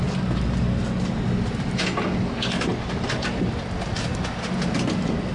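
Steady low drone of a boat's engine running, with a scattered run of sharp clicks about one and a half to three and a half seconds in.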